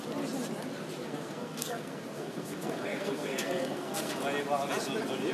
lyon - biennale d'art contemporain, stano filko preview
Lyon, France, 13 September